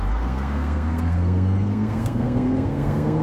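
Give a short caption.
Turbocharged N55 inline-six of a BMW 335i with a catless downpipe and stock muffler, heard from inside the cabin while driving.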